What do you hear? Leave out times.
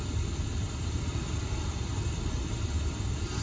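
Steady low rumble.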